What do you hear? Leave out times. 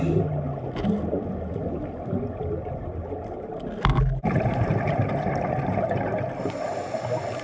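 Underwater scuba diver breathing through a regulator: several hissing inhales and gurgling bursts of exhaled bubbles.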